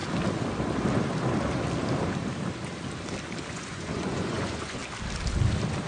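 Strong wind buffeting the microphone, a steady rumbling rush with a louder gust about five and a half seconds in.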